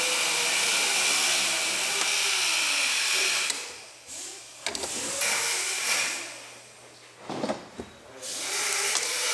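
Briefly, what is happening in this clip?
A power tool's motor runs with a hiss and a whine that wavers in pitch.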